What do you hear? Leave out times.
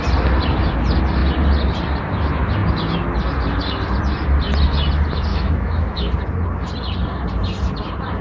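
Outdoor background.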